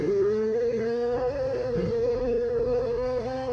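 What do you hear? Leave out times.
Yamaha R6's inline-four engine at racing revs, heard from on board with wind rush.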